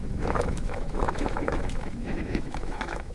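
An electric beach cruiser rolling over a rough gravel-and-dirt track: tyres crunching on loose stones and the bike frame rattling, with wind buffeting the microphone.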